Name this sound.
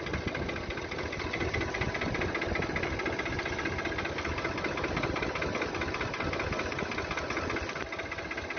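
tractor engine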